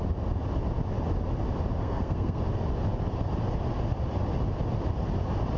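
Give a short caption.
Steady rush of wind over a roof-mounted action camera on a Renault Clio 182 at track speed, with the car's engine and tyre noise low underneath.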